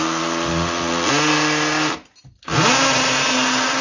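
Cordless drill with a 7 mm bit drilling a pilot hole into a concrete floor. The motor whine steps up in pitch about a second in, stops just after two seconds, and spins back up half a second later.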